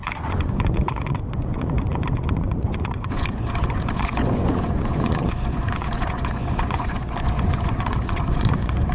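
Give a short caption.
Mountain bike ridden fast over rough dirt and grass, heard from a camera mounted on the rider or bike: loud wind buffeting on the microphone mixed with a dense clatter and rattle from the bumps.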